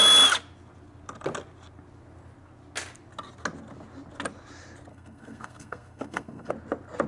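A cordless drill-driver whines briefly at the start, backing out a carburetor bolt, then stops. Then come scattered light clicks and knocks of plastic and metal parts being handled as the carburetor and its housing on a Stihl BR800 backpack blower are worked loose.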